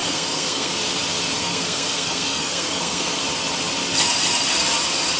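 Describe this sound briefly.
Vertical band sawmill blade running and ripping lengthwise through a large squared beam of joar hardwood, a steady hissing cutting noise.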